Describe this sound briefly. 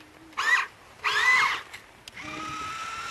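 Small electric motors of a radio-controlled toy Bobcat tracked loader whining in about six short bursts, each rising and falling in pitch, as it is driven in quick stop-start moves.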